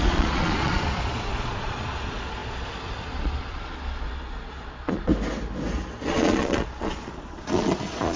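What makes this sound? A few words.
snow shovel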